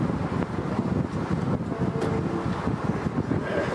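Loud, rough rumbling noise like wind buffeting a microphone, with no clear pitch.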